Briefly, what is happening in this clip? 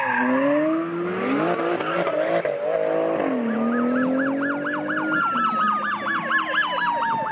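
Ferrari 458's V8 revving up and down hard as it spins donuts, tyres squealing.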